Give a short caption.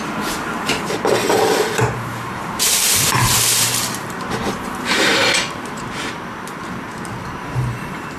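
Plates, bowls and cutlery being handled and set out on a table: scattered clinks and knocks with bursts of rustling.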